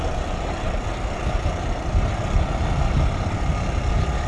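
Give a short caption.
ATV engine running under way on a dirt trail.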